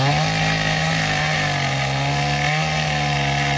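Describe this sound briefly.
Petrol chainsaw running at low revs.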